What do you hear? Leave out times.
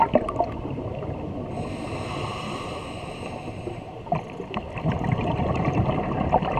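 Scuba diver breathing through a regulator underwater in a slow cycle.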